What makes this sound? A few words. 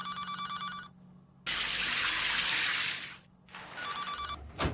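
telephone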